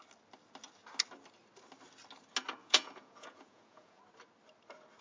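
Light metallic clicks and taps from the bypass lever linkage and its spring on a Hydro Gear hydrostatic transmission being worked loose by hand, with two sharper knocks about halfway.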